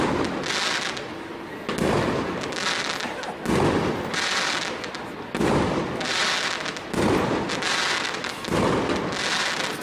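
Aerial firework shells bursting one after another, a sharp bang about once a second, each followed by a short crackling tail.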